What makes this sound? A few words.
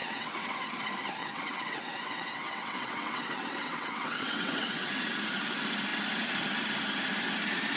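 food processor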